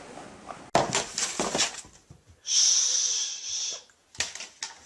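Cat in a plastic cone on carpet: a run of clicks and knocks, then a breathy hiss lasting over a second, followed by a few more clicks.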